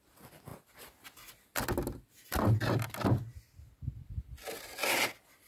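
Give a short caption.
Footsteps in felt boots on wooden planks and snow.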